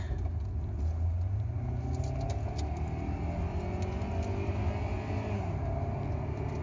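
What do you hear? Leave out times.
Acura sedan's engine heard from inside the cabin under steady road rumble, rising in pitch as the car accelerates.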